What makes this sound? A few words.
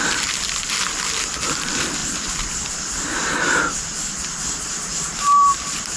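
whistle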